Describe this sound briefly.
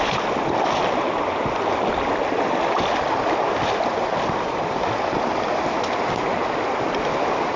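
Creek running high after days of rain, a steady rush of water.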